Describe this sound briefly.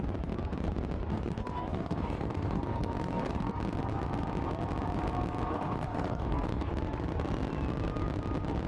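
Large fireworks display going off in a dense, continuous barrage of booming and crackling, heard from within a crowd.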